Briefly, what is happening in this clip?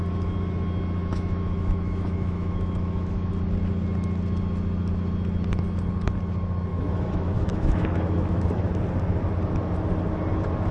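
A motor or engine running steadily with a low, even hum.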